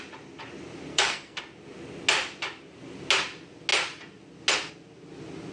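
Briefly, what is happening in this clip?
Hand hammer striking red-hot metal on an anvil.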